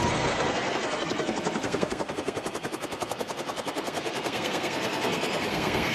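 Helicopter main rotor turning on the ground after landing: a rapid, even chop of the blades.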